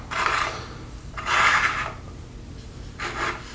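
A plastic action figure and its plastic display stand being handled and turned on a tabletop: three short, soft scraping rubs.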